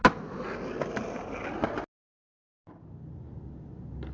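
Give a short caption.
Skateboard wheels rolling on concrete with sharp clacks of the board striking the ground and ledge.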